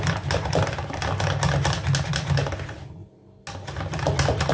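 Wire whisk beating thick lemon cream in a metal saucepan: rapid clicking of the wires against the pan. It stops briefly about three seconds in, then starts again.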